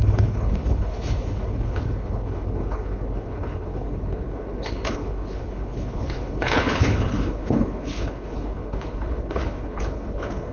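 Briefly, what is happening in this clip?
Workbench room tone with a low steady hum, broken by scattered small clicks and knocks of handling.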